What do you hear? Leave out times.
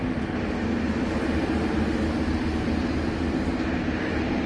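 Moscow metro train arriving at the platform.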